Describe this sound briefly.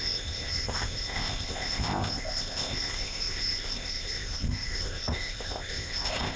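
Night insects calling steadily.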